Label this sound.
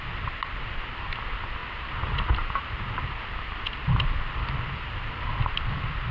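clicks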